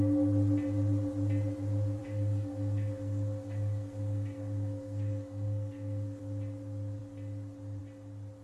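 A struck bell rings out and slowly fades. Its low hum wavers in a slow pulse of about two beats a second under a steady ringing tone.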